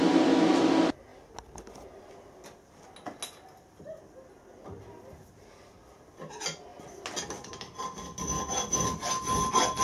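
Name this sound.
metal file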